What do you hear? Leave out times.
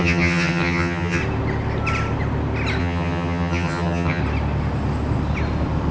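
Narrowboat's diesel engine running steadily, an even low hum.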